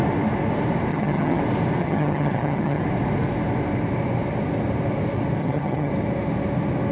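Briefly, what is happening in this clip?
Singapore MRT train running through an underground tunnel, heard from inside the carriage: a loud, steady rumble and rush of wheels and air, with a constant hum from the train's motors on top.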